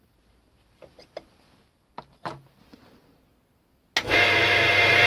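A few light metal clicks and taps from a spanner on a milling machine's collet chuck nut. About four seconds in, the mill spindle starts suddenly and runs steadily, spinning a gear cutter on its arbor.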